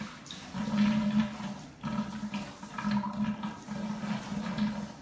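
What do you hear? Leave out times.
Handheld shower head spraying water onto a wet dachshund and the bathtub: a steady rush of water with a low hum beneath it.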